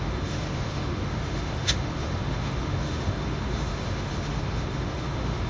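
Hands picking up and handling a metal compass plane on a wooden workbench: light scraping and faint ticks, with one sharp click about two seconds in, over a low steady background hum.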